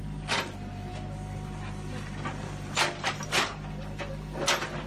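Mini excavator's diesel engine running steadily while its steel bucket digs into brick and stone rubble, with sharp clattering knocks of broken bricks about half a second in and several more between three and five seconds in.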